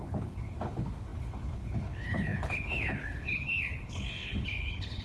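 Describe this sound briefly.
Scattered taps and knocks from high-heeled shoes on wooden decking and a metal-framed patio chair being handled.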